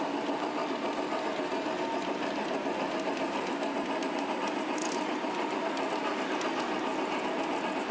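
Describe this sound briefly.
G-scale model steam locomotive running steadily, with the chuffing sound of a steam engine and its wheels rolling on the track.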